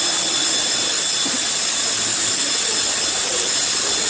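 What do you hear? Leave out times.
Five-axis CNC machining center running: a steady, unchanging hiss with a constant high-pitched whine as its spindle drives a small cutter along an automotive engine cylinder block.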